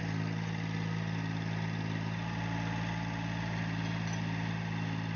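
Kubota 905 three-cylinder diesel engine of an Allmand TLB225 backhoe loader running at a steady speed while the backhoe boom is swung side to side.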